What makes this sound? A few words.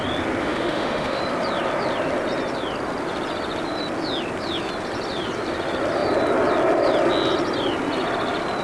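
jet airliner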